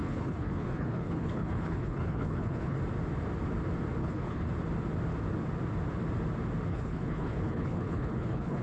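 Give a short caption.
Steady cabin noise inside an Airbus A320 in flight: the jet engines and rushing airflow make a deep, even rumble that does not change.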